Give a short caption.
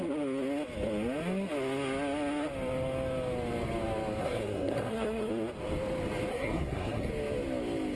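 1979 Suzuki RM125's two-stroke single-cylinder engine under riding load, its pitch climbing and dropping again and again as the throttle is opened and shut through the corners and straights, with wind noise on the helmet microphone.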